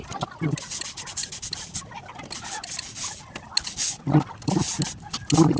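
A steam iron pressing and sliding over a fabric collar strip on a padded pressing board, with short hissing bursts. Brief low calls sound in the background a few times.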